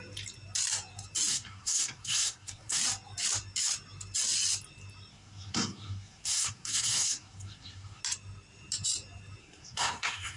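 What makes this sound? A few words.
spoon and strainer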